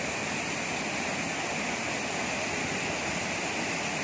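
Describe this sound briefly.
Waterfall pouring into a rock plunge pool: a steady, even rush of falling water.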